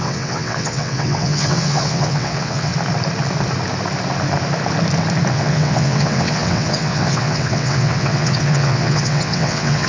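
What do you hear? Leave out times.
Batter-coated rohu fish pieces deep-frying in hot oil in a karahi: a steady bubbling sizzle with dense fine crackling.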